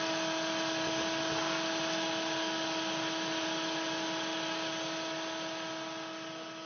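Vacuum running steadily through a wide hose, sucking up dead bees and hive debris: a rushing hiss over a steady pitched hum. It fades out over the last few seconds.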